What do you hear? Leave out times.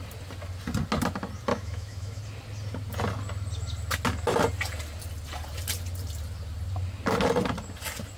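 Scattered knocks, clatters and short scrapes of a cleaver against a plastic basin and its contents.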